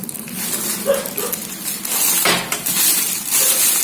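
Clear plastic wrapping crinkling and rustling as hands handle a plastic-wrapped mixer grinder base, with a sharper crackle about two seconds in.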